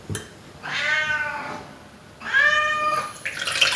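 Tabby cat meowing twice, each meow about a second long and the second starting about a second and a half after the first. A brief rustling scuffle follows near the end.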